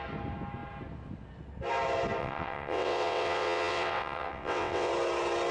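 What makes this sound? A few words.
train horn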